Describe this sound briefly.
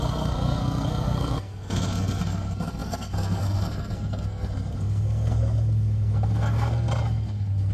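Truck engines running as a pickup with a snowplow blade and a heavy work truck drive through snow.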